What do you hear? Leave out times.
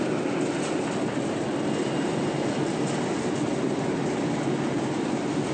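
Cotton-processing machinery and conveyors running with a steady, loud mechanical rattle.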